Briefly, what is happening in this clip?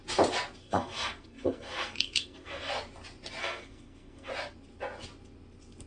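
Two goslings dabbling and pecking at romaine lettuce in shallow bathwater.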